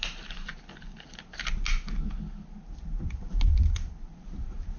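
Unloaded Walther P22 .22 pistol being worked by hand: a scattered, uneven run of sharp mechanical clicks and clacks from its slide and magazine, with a dull handling knock about three and a half seconds in.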